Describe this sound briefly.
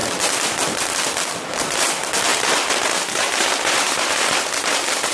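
Several ground fountain fireworks burning together, with a steady hiss of spraying sparks and a dense run of sharp crackles from crackling stars.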